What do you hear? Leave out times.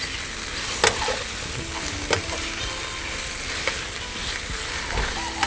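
Slices of fish cake sizzling in hot oil in a nonstick frying pan, with wooden chopsticks clicking and scraping against the pan at irregular moments as the slices are turned.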